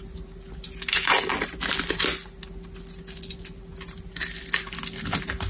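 Plastic shrink wrap being torn and peeled off a deck of game cards, crinkling in two spells of a second or so each.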